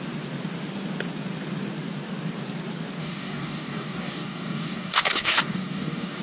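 Handling noise from the kayak-mounted camera: a brief cluster of loud clicks and knocks about five seconds in as the camera is shifted, over a steady low hum and a thin high whine.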